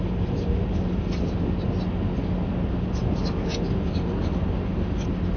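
Fishing line and spinning reel on a feeder rod being handled: faint scratchy rubbing with irregular light clicks, over a steady low hum.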